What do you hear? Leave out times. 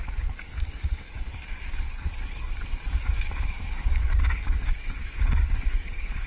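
Mountain bike rattling and thudding down a rough, rocky, snow-covered trail, picked up by the rider's GoPro as a low rumble with many knocks and wind on the microphone.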